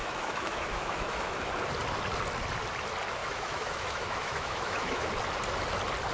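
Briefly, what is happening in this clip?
Floodwater of the Buffalo River rushing steadily under a bridge and past slabs of jammed ice, an even rushing noise without breaks.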